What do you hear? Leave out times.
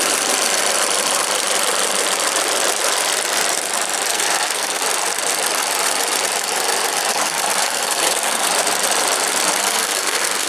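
Tiny gasoline model engine, 3/8-inch bore and 1/2-inch stroke, running fast and steady as it drives a garden-railway locomotive.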